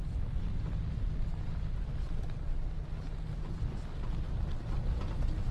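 Steady low rumble of a truck driving along a snowy off-road trail.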